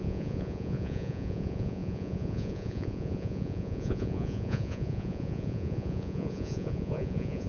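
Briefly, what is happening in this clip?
Steady low drone of an airliner cabin, with paper pages of a menu booklet rustling and clicking now and then as they are turned.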